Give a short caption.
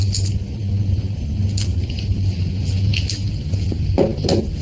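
Light clicks and rustles of objects being handled, over a low steady hum.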